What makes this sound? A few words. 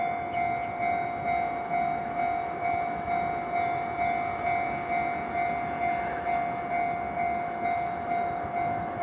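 crossing bell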